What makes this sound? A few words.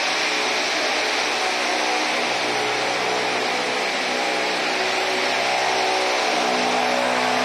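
power tool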